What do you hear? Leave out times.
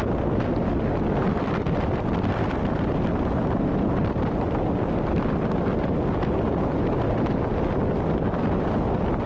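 Steady wind rushing over the microphone of an action camera moving at freeway speed, mixed with tyre and road noise. It is a loud, even rush with no change.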